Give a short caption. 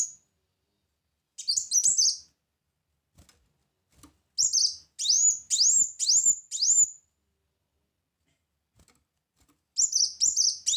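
Caged male kolibri muncang sunbird singing.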